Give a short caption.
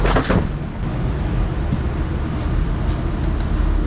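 A steady low rumble.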